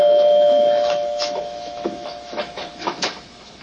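Two-note door chime ringing, its tones sounding together and fading away over about three seconds, followed by a few scattered taps.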